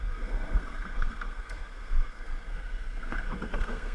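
Canoe hull knocking and scraping against bare rock as it is moved at the river's edge, with a cluster of rattling knocks and a heavy thump near the end. Behind it, the steady rush of river rapids.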